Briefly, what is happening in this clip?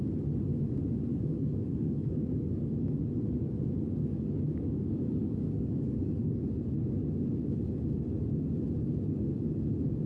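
Steady low drone of a passenger plane's engines and rushing air, heard inside the cabin in flight.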